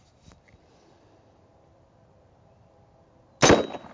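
AirForce Texan .45-calibre big-bore pre-charged air rifle firing a single round ball: one loud, sharp shot about three and a half seconds in, with a brief thin ring after it.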